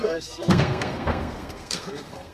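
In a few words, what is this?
explosion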